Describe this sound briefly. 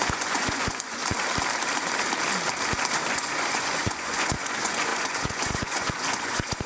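Large audience applauding steadily: a dense patter of many hands clapping at once, holding at an even level.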